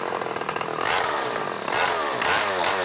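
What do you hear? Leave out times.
Go-kart buggy's air-cooled single-cylinder motorcycle engine running, its revs rising and falling again and again.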